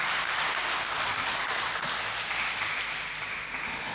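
Scattered audience applause, faint, with individual claps thinning out toward the end.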